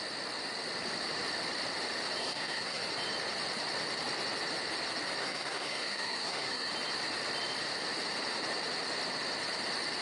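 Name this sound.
insects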